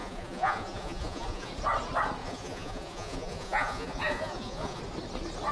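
A dog barking faintly: about seven short barks at uneven intervals.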